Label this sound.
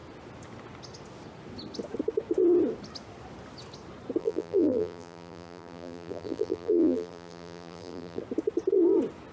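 sparrow, dove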